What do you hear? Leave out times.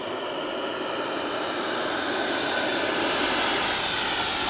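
A Panavia Tornado's twin RB199 jet engines whine as the jet comes in low and passes overhead, getting louder as it nears.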